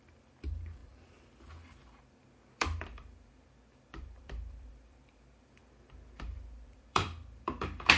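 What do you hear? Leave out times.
Light clicks, taps and knocks from handling stamping supplies: a rubber stamp peeled off its sheet and pressed onto a clear acrylic block.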